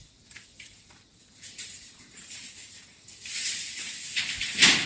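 Boots stepping on a reinforcing-steel (rebar) mat: light scattered clicks and scrapes of steel, with a louder knock near the end.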